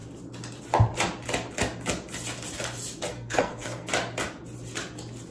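A deck of oracle cards being shuffled by hand: a run of quick, irregular card flicks and taps, with a sharper knock about half a second in.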